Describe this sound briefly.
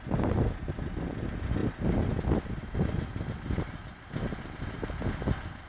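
Konrad Woody 60 forestry harvester working, its engine running under load. The level swells and drops unevenly, with many irregular low thumps.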